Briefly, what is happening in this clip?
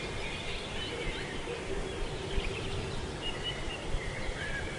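Birds chirping and calling, with many short chirps and quick whistles one after another, over a steady hiss of open-air ambience.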